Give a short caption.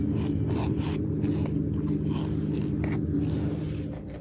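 Metal spoon scraping and digging through packed cornstarch in a plastic tub.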